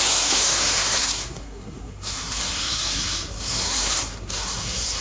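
WPL B-1 RC military truck's small electric motor and gearbox whirring and ratcheting as it drives through deep dry leaves, with the leaves crackling under the tyres for the first second and a half. It is straining on the leafy slope, close to getting stuck.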